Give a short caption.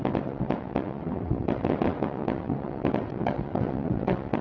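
Many New Year fireworks going off at once.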